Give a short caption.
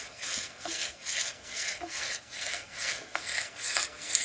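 Hand saw cutting a felled pine log.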